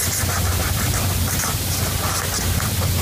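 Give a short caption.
Felt-tip marker drawing on paper: faint, scattered scratchy strokes.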